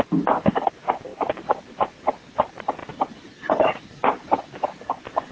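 A chef's knife chopping fresh parsley on a cutting board: a quick, uneven run of blade strikes against the board, about four a second, with a few louder chops.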